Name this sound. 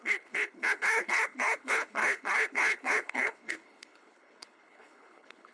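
duck call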